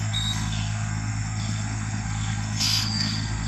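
A vehicle engine idling steadily, a continuous low hum. There are a few faint high chirps and a brief hiss about two and a half seconds in.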